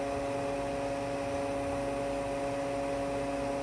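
A steady electrical hum, a few constant tones over a faint hiss, unchanging throughout.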